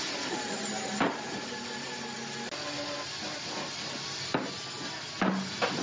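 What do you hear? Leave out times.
A few sharp knocks as wooden tree-stump slabs are handled on a workbench.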